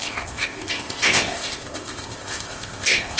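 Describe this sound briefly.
Irregular sharp metallic clicks and knocks as parts of a black slotted-angle steel shelving rack are handled and fitted together.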